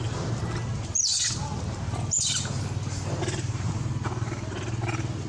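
Long-tailed macaques giving two short, sharp, high-pitched screams, about one and two seconds in, over a steady low motor hum.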